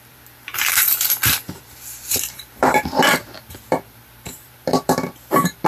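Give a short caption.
Hard white plastic parts of a Tamiya styrofoam cutter kit being picked up and set down on a table: a series of short, irregular clacks and knocks.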